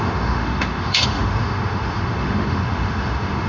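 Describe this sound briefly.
Bolt hardware being handled and hand-threaded into a metal bumper bracket: a steady low background rumble.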